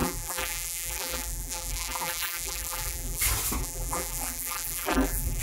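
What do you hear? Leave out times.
Ketchup being squeezed from a squeeze bottle onto toast in a frying pan.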